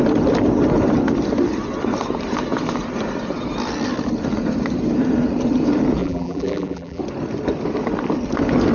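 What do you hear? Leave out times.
Radon DEFT 10 e-mountain bike rolling down a dirt trail. The tyres run on the ground while the bike clatters and rattles over bumps.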